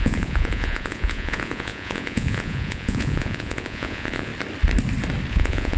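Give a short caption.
Fireworks display.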